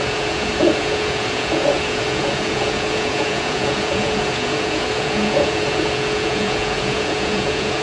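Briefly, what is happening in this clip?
Anycubic Kobra Max 3D printer running a print: a steady whir of its cooling fans with a steady hum, broken by short irregular chirps from the stepper motors as the print head moves.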